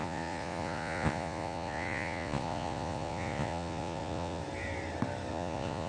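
A basketball bouncing on an outdoor concrete court: four separate sharp bounces, the loudest about a second in and another near the end. Under them runs a steady machine-like drone.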